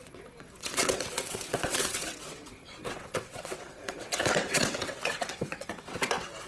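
A 2020 Prizm football blaster box being opened by hand: crinkling wrapper and cardboard rustling, with irregular clicks and louder bursts about half a second in and again near the middle as the flap is pulled open and the foil card packs slid out.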